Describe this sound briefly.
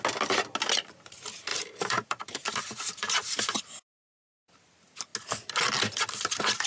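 Sheets of card stock being handled on a craft cutting mat: paper rustling, sliding and scraping, with small taps and clicks, in several bursts.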